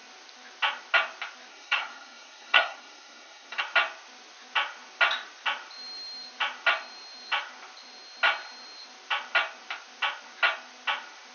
Soundscapes > Indoors
Contact mic recording of oven heating up. Recorded on zoom h2n.